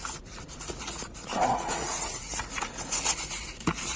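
A plastic cassette being worked out of a tight, worn cardboard sleeve: faint rubbing and scraping of card against plastic, with a few small clicks.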